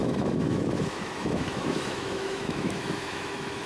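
Wind blowing on the microphone in gusts, strongest in the first second, then easing to a weaker, steadier rush.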